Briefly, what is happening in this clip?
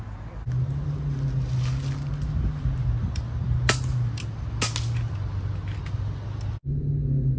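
A steady low engine rumble, like a motor vehicle running.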